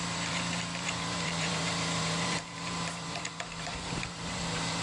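A steady machine hum, like a fan or air conditioner. It dips briefly midway, and a few light metallic clicks sound about three to four seconds in as a rotor puller is threaded by hand onto a motorcycle alternator rotor.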